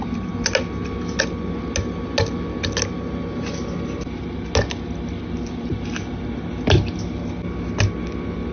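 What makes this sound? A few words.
blender jar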